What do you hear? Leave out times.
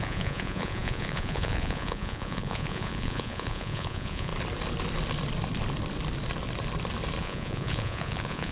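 Marrow bones sizzling and spitting as they cook over charcoal and in a cast-iron skillet, in short clips that break off abruptly.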